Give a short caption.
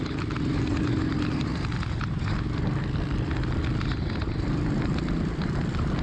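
Off-road vehicle engine running steadily during a ride.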